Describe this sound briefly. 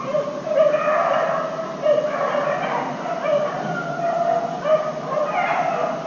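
A pack of beagles baying on a rabbit's trail, several dogs giving voice over one another without a break.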